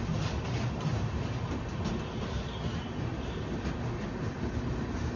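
Passenger train wheels rolling on the rails at close range, with coaches moving past on the adjacent track: a steady rumble with irregular clicks over the rail joints.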